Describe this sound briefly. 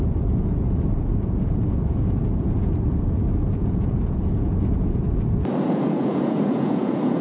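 Aircraft noise across several shots of an RAF Voyager tanker. First a steady hum with two held tones beside the parked aircraft.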